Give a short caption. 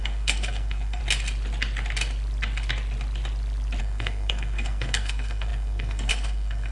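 Typing on a computer keyboard.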